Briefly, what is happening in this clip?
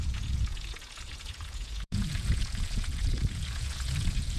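Fish being pressed into breadcrumbs and flour on metal trays by hand, a fine crisp crackling and rustling.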